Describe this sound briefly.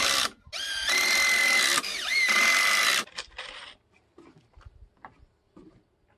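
Cordless drill driving screws into pallet-wood boards.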